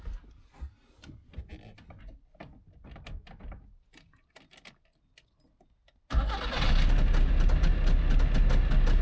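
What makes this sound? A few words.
car engine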